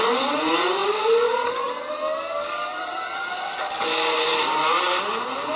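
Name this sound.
stepper motor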